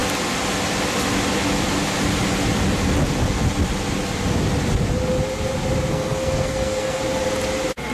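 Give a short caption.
Lake tour boat under way: its motor runs with a steady hum over loud rushing noise of water and wind.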